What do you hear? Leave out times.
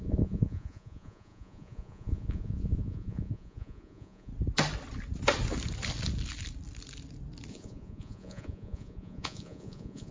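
A sword blade slicing through a water-filled plastic jug on a cutting stand.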